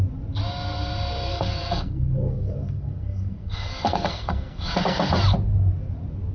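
Power drill driving screws into a wooden ladder rail: three short runs of a steady motor whine, one of about a second and a half, then two shorter ones close together, each ending in a few clicks as the screw seats.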